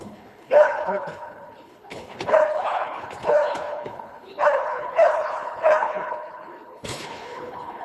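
A dog barking repeatedly while running an agility course: about six sharp barks, roughly a second apart, echoing in a large hall.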